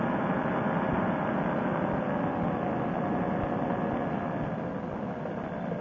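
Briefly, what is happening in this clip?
Fresh Breeze Monster paramotor engine running steadily in flight.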